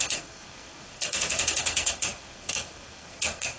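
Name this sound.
bicycle freehub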